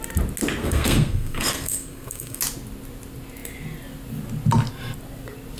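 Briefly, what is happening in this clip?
Boiled crawfish shells being cracked and peeled by hand.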